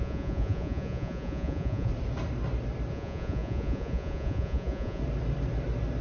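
WMATA 7000-series metro car running at low speed, heard from inside the car: a steady low rumble of wheels and running gear with a faint steady tone above it.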